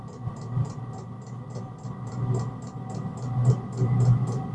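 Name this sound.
diesel heater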